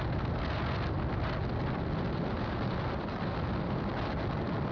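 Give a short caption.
Wind rushing steadily over the microphone of a moving TVS Raider 125 motorcycle, mixed with its single-cylinder engine and tyre noise at cruising speed.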